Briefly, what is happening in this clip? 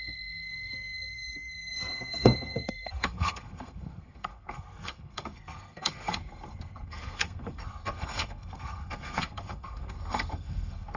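Megger MFT1721 multifunction tester's continuity buzzer sounding one steady high beep.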